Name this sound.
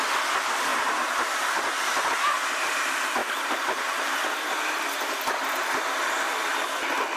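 car road noise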